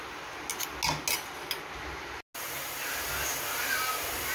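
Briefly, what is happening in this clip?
Steel spoon scraping and clinking inside a stainless-steel mixer-grinder jar.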